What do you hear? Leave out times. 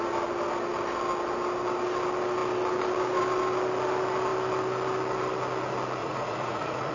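Engine and road noise inside the cabin of a Nissan 240SX at cruising speed.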